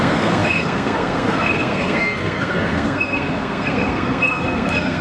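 H0-scale model train running on the layout: a steady rumbling noise with short, high squeals coming and going several times.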